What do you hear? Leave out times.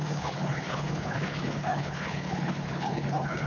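Classic cars cruising slowly past at close range, their engines giving a steady low rumble, with onlookers' chatter over it.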